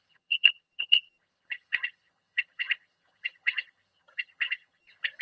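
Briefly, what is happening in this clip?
Common quail calling: runs of short, sharp chirping notes in quick clusters, with brief gaps between the runs.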